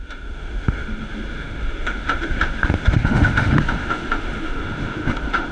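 Bolliger & Mabillard steel hyper coaster train rolling along its track toward the lift hill. There is a low rumble of the wheels with a steady hum and scattered irregular clicks and knocks.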